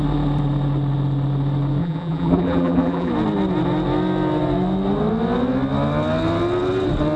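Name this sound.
motorcycle engine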